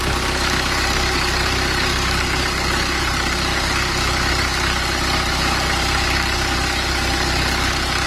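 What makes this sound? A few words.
diesel engine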